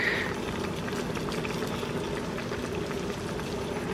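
Broth simmering and sizzling steadily in the hot stainless steel inner pot of an Instant Pot, on the leftover heat of its sauté setting, which has just been switched off.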